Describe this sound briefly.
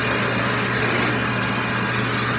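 Handheld shower sprayer running steadily, water spraying onto a German Shepherd's wet coat to rinse out the shampoo, with a steady low hum underneath.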